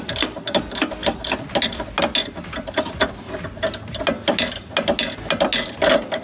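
Ratcheting wrench clicking in quick, uneven strokes as it backs off the lower nut of a worn front sway bar link on a Ford Focus.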